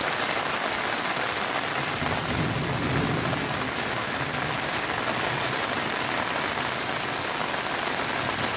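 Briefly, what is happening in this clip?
Steady rain falling on a flat concrete rooftop and the roofs around it.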